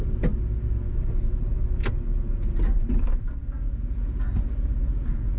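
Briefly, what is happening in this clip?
1973 GMC C2500 pickup's engine running as the truck pulls away and drives, heard inside the cab: a steady low rumble with the engine note rising a couple of times under acceleration.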